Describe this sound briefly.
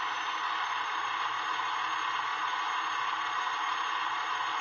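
Soundtraxx Tsunami2 sound decoder playing an ALCO diesel locomotive's engine sound through a small ESU Sugar Cube speaker in a model locomotive, running steadily with a rattling, clattering character. A faint high whine slowly rises in pitch, and four short sharp clicks come through.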